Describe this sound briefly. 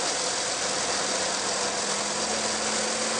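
Self-propelled forage harvester chopping corn for earlage: a steady loud machine din of engine and cutterhead.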